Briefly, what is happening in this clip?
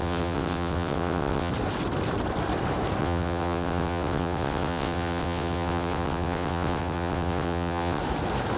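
Loud, steady wind buffeting the microphone over the running noise of a vehicle driving through a severe thunderstorm.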